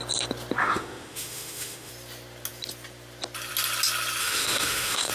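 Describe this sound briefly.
Stiff waxed canvas crinkling and rustling as it is handled and fed under a sewing machine's presser foot, with a few light clicks.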